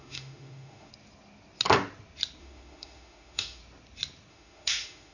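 Sharp clicks and clacks from a folding pocket knife being handled, about seven of them spread unevenly. The loudest, about one and a half seconds in, has a dull knock under it.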